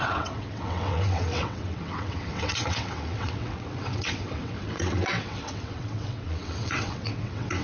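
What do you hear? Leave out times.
Close-up chewing and mouth sounds of someone eating spaghetti with beef, with scattered sharp clicks of a metal fork against the plate.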